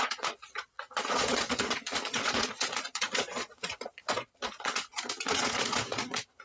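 Brown packing paper crinkling and rustling as a paper-wrapped bass guitar neck is lifted out of a cardboard box and handled: dense crackling in bursts, with short pauses about half a second in and around the middle.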